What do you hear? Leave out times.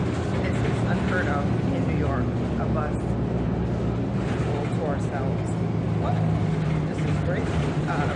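City bus engine running with a steady low drone, heard from inside the passenger cabin while the bus is under way.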